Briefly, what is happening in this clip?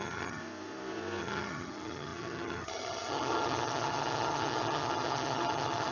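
Milling machine cutting aluminium. First a large cutter takes a chamfer on a block.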